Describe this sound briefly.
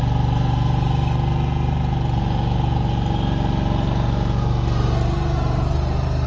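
Engine of the machine moving the kennel running steadily, its pitch shifting slightly as it works.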